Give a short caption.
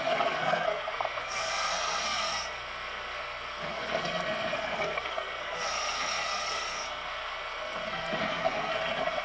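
Scuba diver breathing through a regulator underwater.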